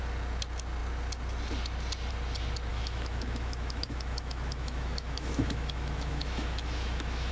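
A chipmunk's short, high chips, repeated irregularly a few times a second and stopping near the end, over a steady low hum.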